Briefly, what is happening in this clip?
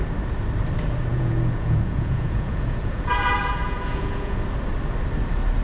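Steady low rumble of a car driving through city street traffic.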